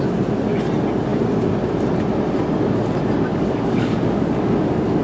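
Steady cabin noise of an airliner in flight: a constant low rumble of the engines and rushing air.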